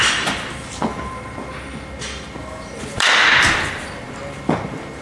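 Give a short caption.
Batting-practice impacts in an indoor cage hall.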